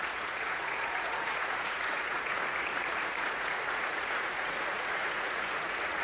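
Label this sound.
audience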